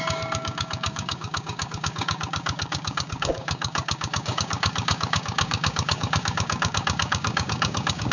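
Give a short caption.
Kubota RD 85 single-cylinder diesel on a two-wheel hand tractor running steadily under load as it pulls a moldboard plow through dry field soil, with a fast, even beat.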